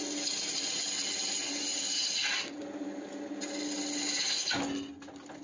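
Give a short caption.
Wood lathe running with a steady motor hum while a turning tool cuts into the spinning wood blank.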